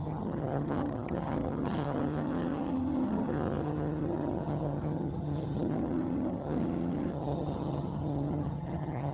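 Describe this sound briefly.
Motocross dirt bike engine heard close up from on the bike, revving up and falling back over and over as the rider accelerates, shifts and backs off round the track.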